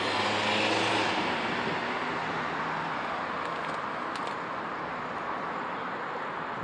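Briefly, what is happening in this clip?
Highway traffic on an interchange: a steady wash of road noise.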